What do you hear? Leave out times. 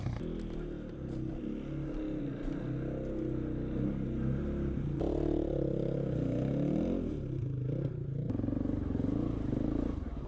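Dual-sport motorcycle engines revving up and down in repeated bursts of throttle while climbing a steep rocky trail, with loose rock clattering and scraping under the tyres.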